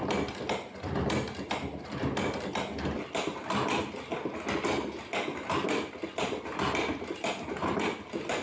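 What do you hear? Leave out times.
Hand-cranked cardboard horse automaton: its popsicle-stick cams and wooden followers clacking against the cardboard as the crank turns, a quick, uneven run of light taps.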